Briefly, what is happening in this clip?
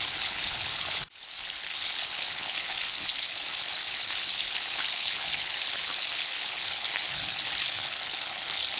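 Marinated pearl spot fish shallow-frying in hot oil in a pan: a steady sizzle.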